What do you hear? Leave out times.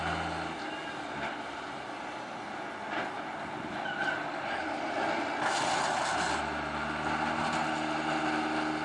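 Diesel engine of a G240 tractor working with a silage push blade, running loud and steady with its pitch dropping and rising as the load changes.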